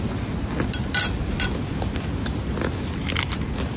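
Someone biting and chewing a crisp unsalted wheat cracker spread with apple jam: a few sharp crunches about a second in, the loudest of them, and more softer crunches around three seconds.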